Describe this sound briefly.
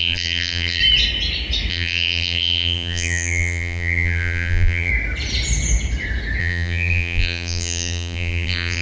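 Forest songbirds singing over each other in a steady dawn-chorus-like stream of chirps, trills and short whistled phrases, some calls sliding up or down in pitch.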